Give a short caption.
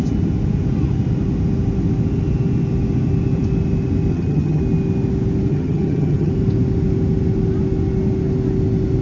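Cabin noise inside a Boeing 767-300ER on approach: a steady low rumble of engines and airflow.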